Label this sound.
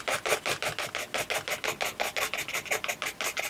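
pencil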